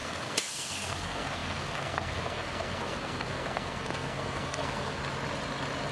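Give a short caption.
Water spraying from a water truck's rear spray bar onto gravel, a steady hiss, over the International MaxxForce DT diesel engine running to drive the PTO water pump.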